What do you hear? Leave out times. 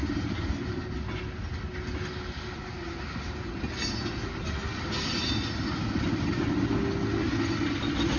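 A cut of railroad tank cars rolling slowly through a curve and crossing: steel wheel flanges squeal in short high tones and the wheels clatter over rail joints. Underneath runs the steady low rumble of a diesel locomotive.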